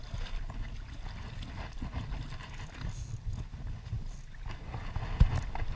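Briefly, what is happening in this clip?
Uneven low rumble of wind and movement noise on a body-worn camera's microphone.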